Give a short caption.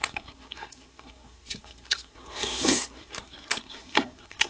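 Close-miked chewing of marinated grilled beef short ribs (LA galbi) and rice.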